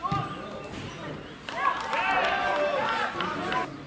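Youth footballers shouting to each other across the pitch, the calls louder and overlapping in the second half. A single dull thud comes just after the start, a football being kicked.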